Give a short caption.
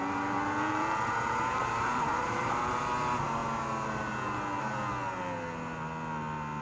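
Onboard sound of a Kawasaki ZX-10RR superbike's inline-four at high revs, its pitch climbing steadily under acceleration with a loud rush of wind.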